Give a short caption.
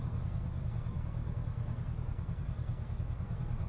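Honda CB500X motorcycle's parallel-twin engine running steadily under way, a continuous low rumble.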